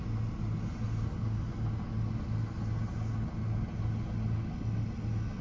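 Preet 987 combine harvester running while harvesting wheat: a steady low engine and threshing drone that throbs about twice a second.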